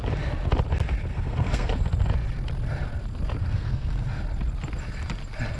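Low rumble of wind on the microphone of a road bike climbing a hill, with the rider's heavy breathing coming in puffs about once a second.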